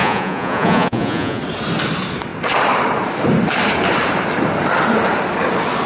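Ice hockey play on a rink: several sudden knocks and thuds of puck, sticks and players against the boards, the loudest a heavy thud about half a second in.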